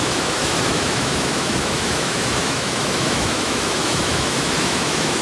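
Ocean surf breaking and washing over rocks, a steady wash of noise.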